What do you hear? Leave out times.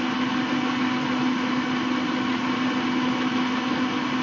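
Frigidaire electric stand mixer running steadily at a constant speed, beating batter in its stainless steel bowl. A level motor whine with a strong low hum.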